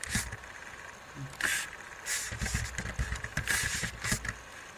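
Computer keyboard being typed on: irregular clatter of keystrokes, a few of them louder, as a password is entered.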